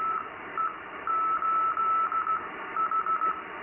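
Morse code call sign OE8HSR sent by a Goodwatch, a ham-radio calculator watch, on the 70-centimetre band and received by a ham transceiver. It comes through the radio's speaker as a single keyed tone of dots and dashes over steady receiver hiss.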